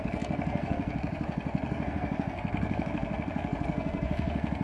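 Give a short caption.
Small engine of an outrigger fishing boat running steadily at an even speed.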